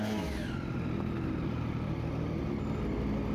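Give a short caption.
Motorcycle engines. First one engine slows from highway speed, its pitch falling steadily over wind rush.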